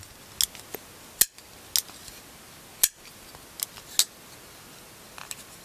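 WE Subjugator titanium frame-lock folding knife flicked open and shut again and again, giving a string of sharp metallic snaps, irregularly spaced about half a second to a second apart. The snaps are the blade swinging on its ceramic caged bearings and locking up solidly against the internal stop pins.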